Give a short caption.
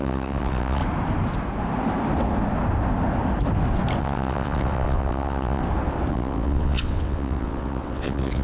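Road traffic crossing the bridge overhead.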